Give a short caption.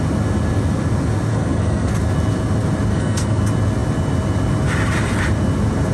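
Steady cabin drone of an Embraer E170 regional jet in flight: a low rumble of its two turbofan engines and airflow heard from inside the cabin, with faint steady tones over it and a few brief clicks.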